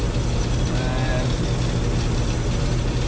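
Combine harvester running steadily, heard from inside its cab: a constant low drone of the engine and machinery.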